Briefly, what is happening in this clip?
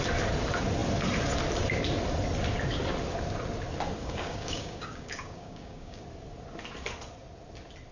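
Kitchen work at a counter: dishes and utensils clinking and knocking, with liquid poured from a bottle into a glass bowl of water holding strawberries and cherry tomatoes.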